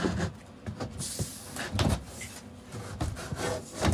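Plywood panel knocking and scraping against the wooden cubicle walls as it is pushed into place, a series of dull thumps, the loudest about one and a half seconds in and near the end.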